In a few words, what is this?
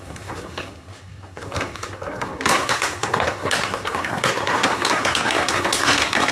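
plastic bag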